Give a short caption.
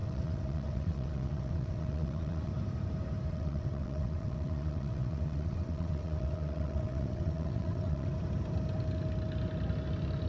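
Abra water taxi's inboard diesel engine running steadily, heard from aboard: a constant low rumble with a steady hum-like tone above it.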